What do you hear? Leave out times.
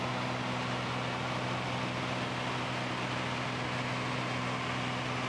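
Cessna U206G's six-cylinder piston engine and propeller running steadily in flight, heard inside the cabin as an even, unchanging hum with a hiss of airflow over it.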